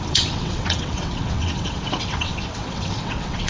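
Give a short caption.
Close-up mouth sounds of a person eating a sausage.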